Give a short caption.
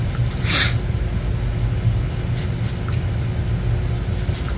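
Steel nail nipper snipping toenails.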